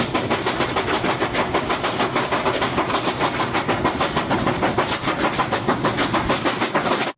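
Steam locomotive working hard, its exhaust chuffing in a rapid, even rhythm; the sound starts a moment in and cuts off abruptly near the end.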